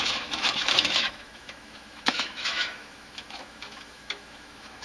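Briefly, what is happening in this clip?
Hands feeding low-voltage wire into a gas furnace cabinet, with scattered clicks and taps against the metal.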